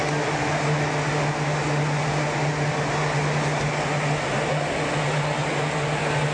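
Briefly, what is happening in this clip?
Steady hum and rush of the ventilation blowers that keep an air-supported sports dome inflated, with a constant low tone under the air noise.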